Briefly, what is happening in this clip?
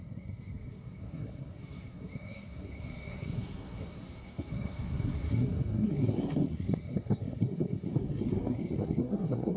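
Radio-controlled scale CV-22 Osprey tiltrotor model in flight, its twin rotors buzzing under a steady rushing noise.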